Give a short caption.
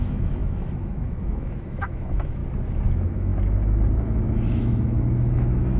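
Proton Saga's 1.3-litre four-cylinder engine running while driving, heard from inside the cabin, with tyre and road rumble.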